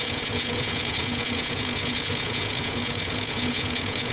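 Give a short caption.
Steady hiss with dense, fine crackling and a faint steady hum: the background noise of a webcam microphone beside a bird sitting still. No calls stand out.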